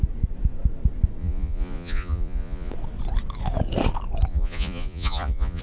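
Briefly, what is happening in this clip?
Green grapes bitten and chewed close up to a pair of microphones.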